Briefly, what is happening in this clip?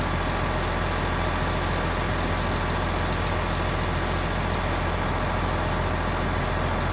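A fire hose sprays water onto a burned-out van with a steady rushing hiss, over a running vehicle engine.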